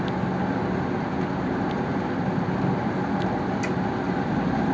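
Steady background room noise with a faint low hum and a few faint ticks.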